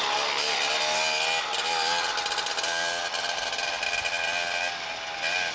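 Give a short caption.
Two-stroke go-kart engine catching after a push start and revving hard.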